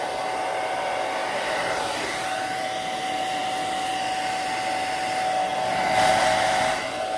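Hand-held hair dryer blowing at full speed while drying a child's hair: a steady rush of air with a constant whine from the motor, briefly louder near the end.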